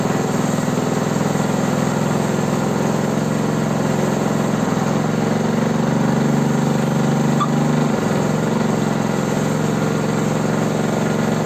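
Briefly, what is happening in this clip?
Small air-cooled single-cylinder petrol engine, a Honda GX-style clone, running steadily.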